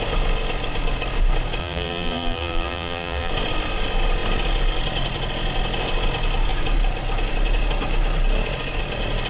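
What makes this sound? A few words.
motorcycle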